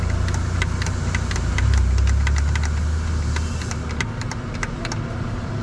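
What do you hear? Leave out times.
Diesel engine of a Shaktiman (MAN 415) military truck running steadily with a rapid, even knock, its low drone shifting pitch briefly a couple of times. It has just been cold-started after standing unused for years.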